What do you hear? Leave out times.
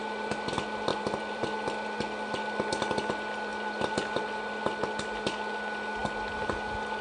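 Hot-air popcorn popper's fan motor running steadily with a hum.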